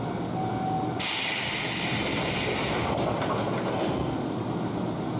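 Nankai train's sliding doors closing: a brief tone, then a sudden loud hiss of air a little over a second in, and the doors knocking shut about four seconds in, over the low rumble of the stopped train.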